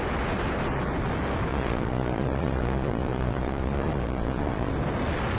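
Ford 3600 tractor's engine running steadily as the tractor drives along at road speed, with wind buffeting the microphone.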